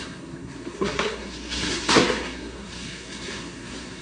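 Three short knocks about a second apart, the third the loudest, like household handling in a kitchen.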